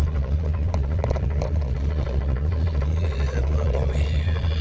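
Truck engine running, heard from inside the cab: a steady low rumble, with a few light clicks about a second in.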